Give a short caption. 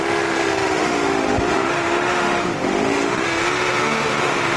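Suzuki RM-Z250 four-stroke single-cylinder motocross engine running through its exhaust, its pitch dipping and coming back up a few times.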